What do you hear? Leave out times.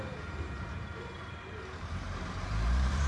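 Tasrail coal hopper wagons rolling past, wheels rumbling and clattering over the rail joints with a faint squeal.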